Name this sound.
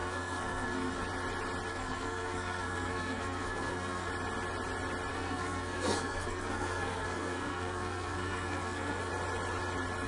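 hum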